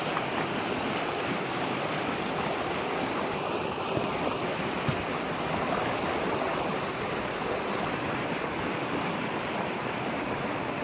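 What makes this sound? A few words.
stream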